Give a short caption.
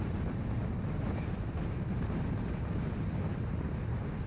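Shatabdi Express train running at speed on the rails, heard from on board.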